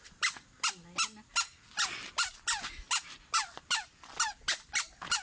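Toddler's squeaky shoes chirping with each step, about two to three squeaks a second, as a baby takes steps while learning to walk.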